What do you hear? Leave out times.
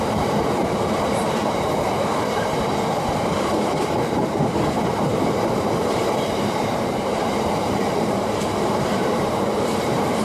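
Freight train passing through a station on the near track.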